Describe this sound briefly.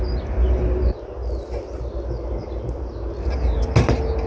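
Irregular small metal clicks, taps and scrapes from a screwdriver and fingers working the parts of a Hasag 351 L petrol pressure lamp loose, with a few sharper knocks, over a low steady rumble.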